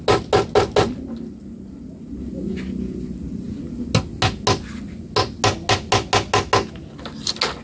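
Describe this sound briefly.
Hammer nailing split bamboo strips onto a hollow bamboo pole.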